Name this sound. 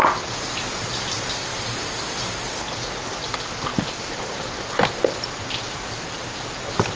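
tools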